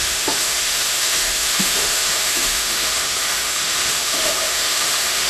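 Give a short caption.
Gnocchi sizzling as they brown in butter in a skillet, stirred with a utensil that knocks against the pan now and then.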